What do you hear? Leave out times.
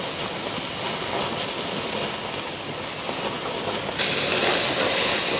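Beef roast sizzling on an infrared sear burner of a gas grill.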